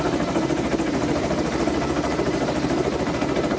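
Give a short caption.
Kamov Ka-32A11BC coaxial-rotor helicopter hovering, its rotors and twin turboshaft engines running steadily, with a faint constant whine.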